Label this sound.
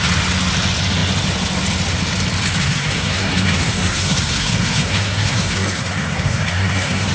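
diesel engine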